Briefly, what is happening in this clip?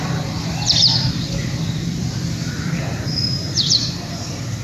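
Small birds chirping faintly.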